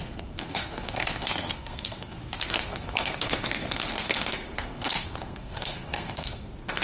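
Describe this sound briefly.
Metallised anti-static bag crinkling and crackling irregularly as hands unfold it and slide a Raspberry Pi circuit board out of it.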